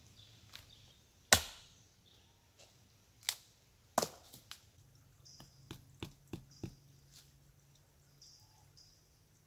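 A wooden post being struck, giving sharp wooden knocks at irregular intervals, the loudest about a second in. A run of lighter clicks and snaps follows around the middle.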